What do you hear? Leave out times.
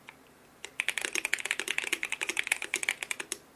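Steady typing on a Keychron Q1 aluminium mechanical keyboard with Kinetic Labs Salmon tactile switches, a dense run of deep-sounding key clacks.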